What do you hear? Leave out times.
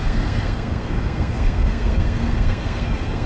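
Intermodal freight train's container and trailer cars rolling past: a steady rumble of wheels on rail.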